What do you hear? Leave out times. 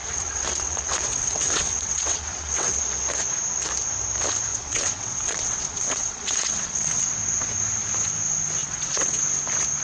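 Footsteps of someone walking over mulch and grass, a string of irregular soft crunches and clicks. Behind them runs a steady high-pitched drone of insects.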